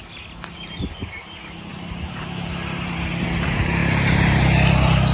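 A motor vehicle passing on the road, its engine hum and tyre noise building to a peak about four and a half seconds in, then easing off.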